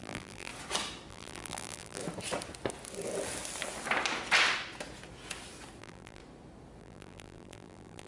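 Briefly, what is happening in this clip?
Hands rubbing and smoothing a printed vinyl wrap sheet flat, with irregular rustles, crinkles and small taps as the sheet is pressed and lifted.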